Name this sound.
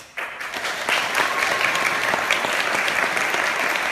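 audience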